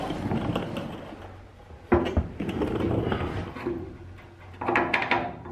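Clothing rustling close by and metal parts clinking as a steel Z-bar support bracket and its bolt are handled into place, with a sharp clink about two seconds in and a run of clinks and rattles near the end.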